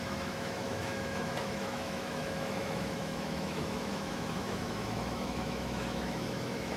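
Robot vacuum running, a steady even whir with a faint constant hum in it.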